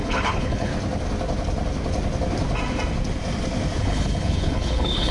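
Single-piston air compressor running steadily, its pump driven by a 0.5 hp Crompton single-phase electric motor, with a fast, even low pulsing from the piston strokes.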